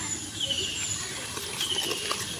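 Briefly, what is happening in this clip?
Footsteps and splashing through wet grass and shallow puddles, with scattered clicks and rustles.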